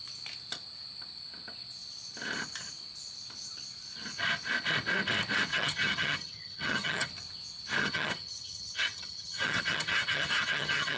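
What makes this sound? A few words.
woodworking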